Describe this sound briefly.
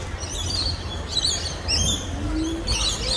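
A flock of birds chirping and twittering in several clustered bursts over a low steady rumble.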